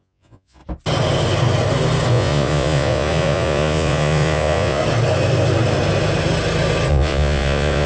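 Scroll saw running steadily while cutting a hole in 5/8-inch melamine board, with a constant motor hum under the cutting noise. It starts abruptly about half a second in and runs evenly until it cuts off at the end.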